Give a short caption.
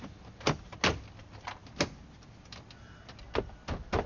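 Plastic dash trim bezel of a Ford F-250 being pressed and snapped into place around the head unit.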